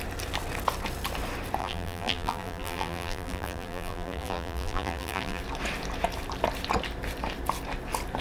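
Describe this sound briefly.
Doberman eating raw meat out of a small carved pumpkin: steady chewing and biting, with many short, sharp crunches and clicks scattered throughout.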